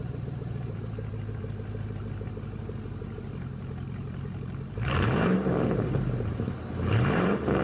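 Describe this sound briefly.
A 2000 Chevrolet Silverado 1500's engine through a muffler-delete exhaust with the catalytic converters kept, idling steadily on a cold start.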